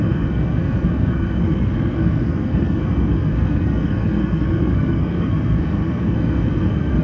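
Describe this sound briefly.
Steady cabin drone of a Boeing 737 MAX 9 in the climb-out after takeoff, heard from a seat over the wing: the CFM LEAP-1B turbofans and rushing air give an even low rumble with faint steady whine tones above it.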